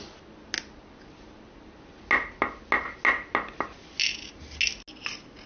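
A quick run of about six sharp clicks in a second and a half, followed by a few lighter ticks: small metal jewellery jump rings being handled and tapped against a steel bench block and a plastic box.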